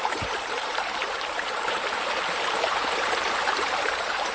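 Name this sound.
water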